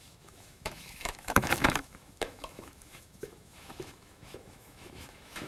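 Footsteps on a hard floor, with a quick cluster of sharp knocks and clatter about one to two seconds in.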